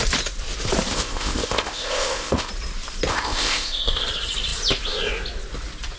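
Footsteps crunching over rubble and undergrowth, a sharp step every second or so. A songbird sings a short trill and a falling note midway through.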